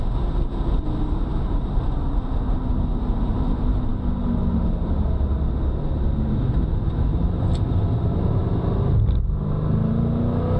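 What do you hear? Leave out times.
BMW F90 M5's twin-turbo V8 running hard on track, its revs climbing and falling repeatedly through gear changes.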